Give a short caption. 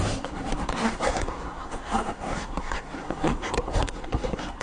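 Rustling and knocking handling noise on the microphone, full of sharp clicks.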